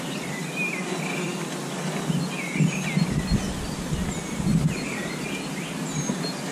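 Outdoor lakeside ambience: birds chirping with short, repeated calls, and a few low bumps of wind or handling on the microphone around the middle.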